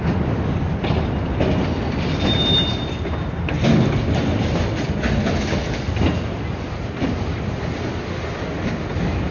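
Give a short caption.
Freight train of autorack cars rolling past close by: a steady rumble of wheels on rail with frequent clanks and knocks.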